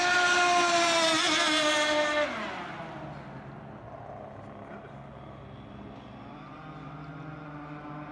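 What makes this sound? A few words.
RC boat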